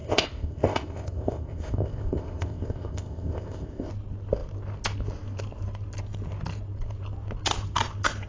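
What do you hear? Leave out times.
Close-up chewing and crunching of a lettuce wrap filled with crunchy Wai Wai noodle chaat.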